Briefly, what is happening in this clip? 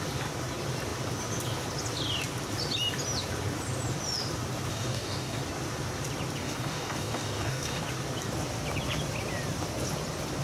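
Small birds chirping now and then, short quick rising and falling chirps, faint over a low steady hum.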